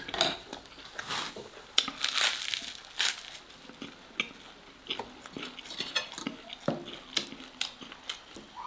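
Close-miked eating sounds: a crusty bread roll being torn apart and chewed, with the odd clink of a fork on a plate, heard as a string of short crackles and clicks.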